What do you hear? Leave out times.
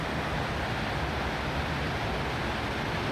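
Steady rushing of water in a rocky canyon.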